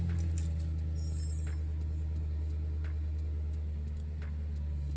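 BMW N62 V8 engine idling steadily just after start-up, a steady low hum. The owner finds its idle choppy and suspects dirty VANOS solenoids.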